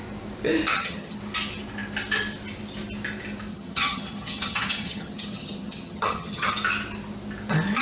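Ladle dipping into a glass punch bowl of punch with ice and frozen fruit and pouring into a small glass: a string of short clinks and brief splashes.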